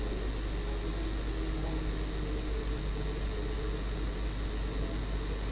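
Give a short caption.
Low, steady drone of a car's engine and road noise as picked up by a dashcam inside the cabin, with a faint hiss.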